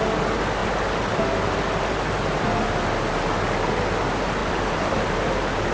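Steady rushing water noise, with a few faint short held tones over it.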